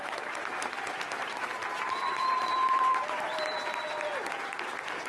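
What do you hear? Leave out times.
Audience applauding, a dense patter of sharp, irregular hand claps.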